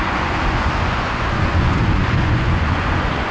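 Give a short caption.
Boeing 747-8F freighter taxiing at low thrust: its four GEnx engines give a steady jet hiss and rumble.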